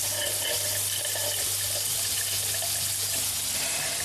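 Steam hissing with a watery gurgle as it is let through the Märklin 16051 toy steam engine's boiler valve into the engine, before the engine starts turning.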